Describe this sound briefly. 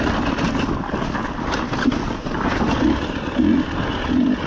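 Rally car engine revving hard, its note swelling and dropping again and again, over a steady rushing noise.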